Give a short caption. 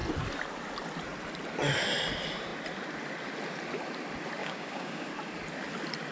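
Shallow river current flowing steadily around a trout held in the water, with a few brief splashes.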